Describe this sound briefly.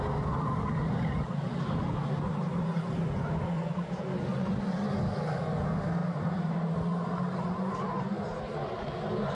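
A pack of 2-litre National Saloon stock cars racing, many engines running hard together in a loud, continuous mix with no breaks.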